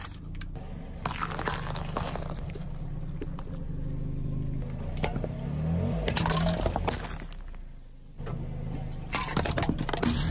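A car tyre rolling over and crushing a plastic toy and then aluminium drink cans: sharp cracks and crunches in several clusters over the steady low running of the car's engine.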